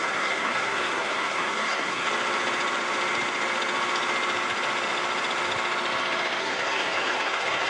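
Vertical milling machine running, its 2-flute high-speed-steel end mill turning at about 450 rpm and taking a light cut along the edge of a steel angle iron held in the vise. A steady hum with a continuous cutting hiss.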